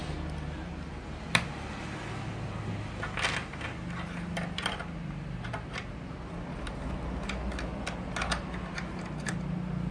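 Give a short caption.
Scattered sharp plastic clicks and handling knocks from a suction-cup phone mount with a flexible gooseneck arm being handled and bent.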